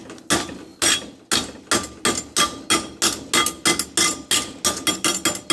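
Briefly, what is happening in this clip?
A hammer beating on a metal pipe to bend it, about twenty blows each with a short metallic ring.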